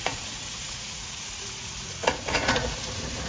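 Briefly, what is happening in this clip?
Diced potatoes and shallot sizzling in an oiled metal pan while a wooden spoon scrapes and stirs them.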